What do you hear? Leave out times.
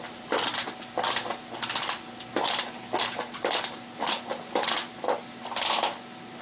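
Hand screwdriver driving screws into the plastic frame of a baby rocker.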